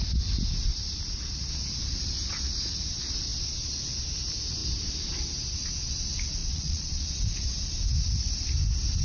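Insects droning steadily in a high-pitched chorus, with low thumps and rumble near the start and again toward the end.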